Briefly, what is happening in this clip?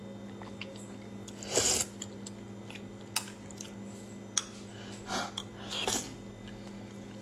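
Slurping and sucking as thick lotus root starch drink with nuts is drawn straight from a tipped-up container.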